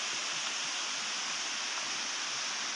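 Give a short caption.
Rain-fed waterfalls pouring down a rock face and stone steps: a steady, loud rush of falling water.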